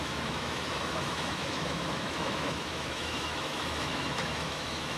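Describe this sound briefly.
Heavy diesel earthmoving machinery running steadily.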